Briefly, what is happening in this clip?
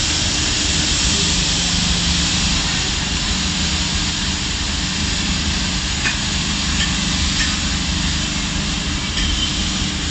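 Steady background hiss with a low hum underneath, unchanging throughout, with no distinct events.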